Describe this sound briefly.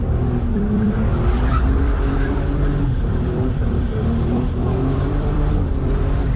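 Car engine held at high revs, rising and falling as the driver skids with the rear wheels spinning, heard from inside the cabin.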